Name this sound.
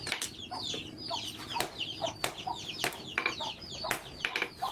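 forging hammer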